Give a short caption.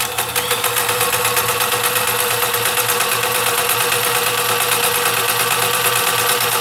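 Vintage 1980s Kenmore 158.1345 sewing machine stitching a wide zigzag: motor humming under a rapid, even ticking from the needle mechanism.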